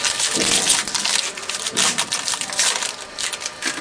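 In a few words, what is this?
card pack wrapper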